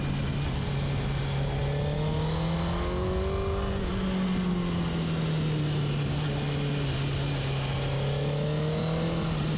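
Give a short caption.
2002 Suzuki GSX-R1000 K2's inline-four engine running under way.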